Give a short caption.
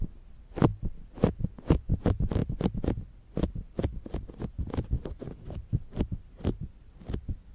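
Makeup sponge patted and pressed against the silicone ear of a binaural microphone, heard right at the ear.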